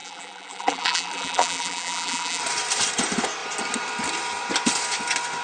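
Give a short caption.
Kitchen cooking noises.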